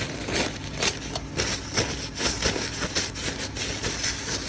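Paper towels rustling and crinkling in irregular bursts as greasy hands are wiped clean.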